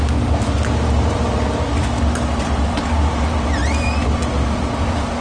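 Steady low rumble with a few faint clicks, and a short chirp about four seconds in.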